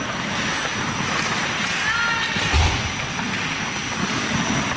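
Steady rushing noise of ice hockey play, as picked up by a referee's helmet-mounted GoPro: skates on the ice and air over the microphone. Brief distant shouts come about two seconds in, followed shortly by a low thump.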